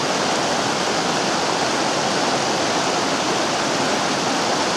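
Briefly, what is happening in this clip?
The Vydra, a rocky mountain river, rushing over its stones.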